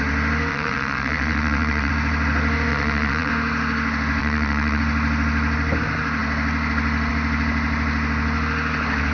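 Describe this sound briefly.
A timber forwarder's diesel engine running steadily while it handles logs.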